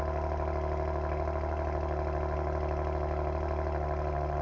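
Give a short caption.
Maserati Quattroporte S's 3.0-litre twin-turbo V6 cold-started through its sport exhaust: a brief crank.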